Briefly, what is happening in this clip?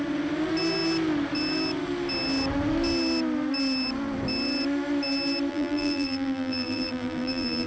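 FPV quadcopter's electric motors and propellers whining, the pitch wavering up and down with the throttle, as heard from the camera on the craft.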